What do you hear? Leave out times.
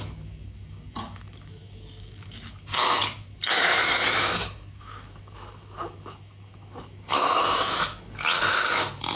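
A filled latex balloon being handled and cut open with scissors.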